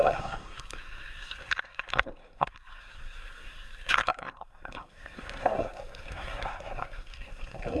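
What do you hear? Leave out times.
Seawater sloshing and splashing around a camera at the surface as it dips in and out of the water, with gurgling underwater.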